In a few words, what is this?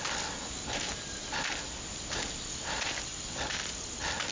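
footsteps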